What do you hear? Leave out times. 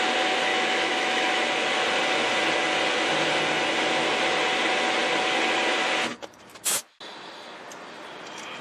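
Milling machine running.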